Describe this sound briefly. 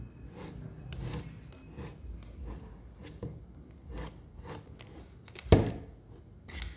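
Small plastic humidifiers and night lamps being handled and set down on a tabletop: scattered knocks and light clatter.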